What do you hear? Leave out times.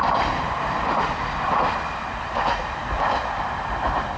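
A single-car KiHa 120 diesel railcar passing, its wheels clicking rhythmically over the rail joints.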